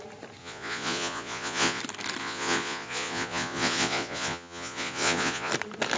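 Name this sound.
plastic bag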